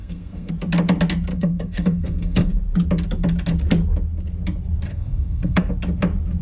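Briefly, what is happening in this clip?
Irregular clicks, knocks and metallic rattles as tools and wires are handled in an open metal electrical sub-panel while its wiring is undone.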